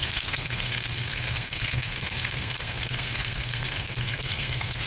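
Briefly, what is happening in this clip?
Falling snow pattering: a dense, steady stream of tiny irregular ticks as snow grains land, with a faint steady low hum underneath.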